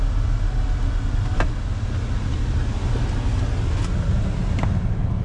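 Chevrolet SSR's 6.0-litre LS2 V8 idling steadily, heard from inside the cabin, with a few light clicks over it.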